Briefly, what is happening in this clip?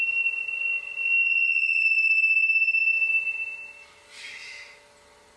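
Acoustic feedback (Larsen effect) between a microphone and a loudspeaker cone carried on robotic arms.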